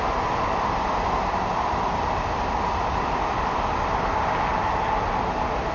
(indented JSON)
{
  "title": "Chem. du Port, Brison-Saint-Innocent, France - Trains en courbe.",
  "date": "2022-10-03 18:10:00",
  "description": "Baie de Grésine près d'une grande courbe du chemin de fer. L'ambiance sonore du lieu a beaucoup changé depuis la fermeture de la RN 991 qui longe le lac pour deux mois de travaux plus aucune voiture. Il reste le vent dans les roseaux quelques oiseaux et les passages de trains.",
  "latitude": "45.73",
  "longitude": "5.89",
  "altitude": "240",
  "timezone": "Europe/Paris"
}